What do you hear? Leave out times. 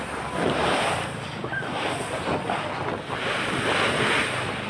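A plastic drying tarp being lifted and folded over, rustling, while sun-dried palay grains slide across it in several swishing surges.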